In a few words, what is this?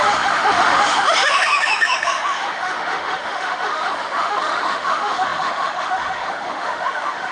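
laughter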